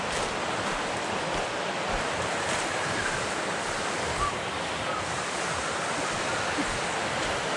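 Steady rushing of a creek running fast over rocks.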